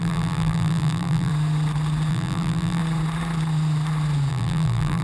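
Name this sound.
kart engine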